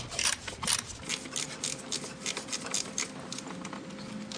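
Socket ratchet clicking in quick, irregular runs as a 10 mm bolt is loosened with a socket on an extension.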